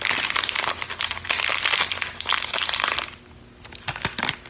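Thin clear plastic wrapper of a LOL Surprise accessory bag crinkling and crumpling as it is worked open by hand for about three seconds, then a couple of faint clicks near the end.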